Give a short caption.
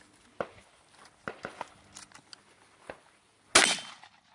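Shotgun firing at steel targets.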